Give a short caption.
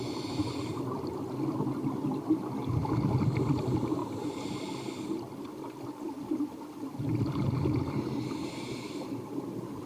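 Scuba diver breathing through a regulator, heard underwater.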